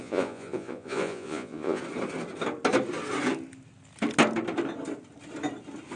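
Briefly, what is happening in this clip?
Glass liquor bottles clinking and knocking as they are handled, amid voices.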